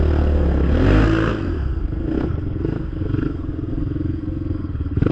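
Polaris Sportsman XP 1000 ATV's twin-cylinder engine revving up and back down about half a second in, then running steadily, with repeated knocks and clatter.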